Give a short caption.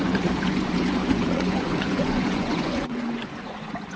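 Fishing kayak underway.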